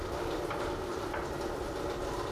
street ambience, workers on the roof of a house, sound of the nearby bridge